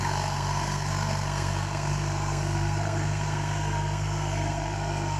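Farm tractor's diesel engine running steadily under load while pulling a disc plough through the soil.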